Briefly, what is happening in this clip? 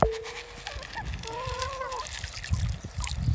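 Hens clucking in short, soft calls while pecking sunflower seeds from a tray of water.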